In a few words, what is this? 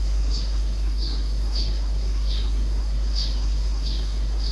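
bird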